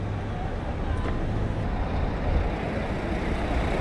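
Steady wind noise on the microphone of a bicycle's camera while riding, over the running of city traffic: cars and a bus moving close alongside.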